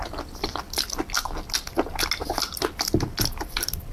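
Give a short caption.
A person eating marinated raw shrimp: sucking the meat out of the shells and chewing, a dense run of wet clicks and crunches.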